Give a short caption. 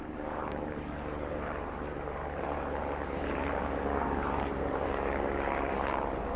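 Helicopter in flight.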